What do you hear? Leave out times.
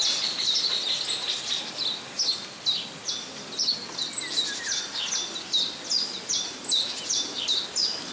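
Small songbirds chirping and calling: a dense, continuous chatter of short high notes.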